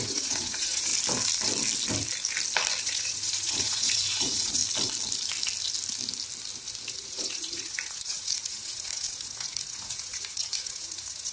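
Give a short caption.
Sliced onions, green chillies and curry leaves frying in oil in an aluminium kadai, sizzling steadily while a wooden spatula stirs with frequent knocks against the pan.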